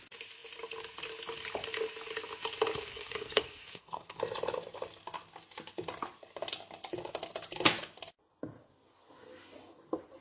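Sour milk poured from a plastic bottle into a pot of hot roux, a steady pour with splashing and crackling as it hits the hot fat. It cuts off suddenly about eight seconds in, and quieter stirring with a wooden spoon follows.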